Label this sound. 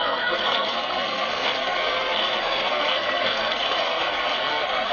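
audience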